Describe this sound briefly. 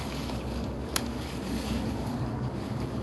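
Steady outdoor noise and rumble on a handheld phone microphone.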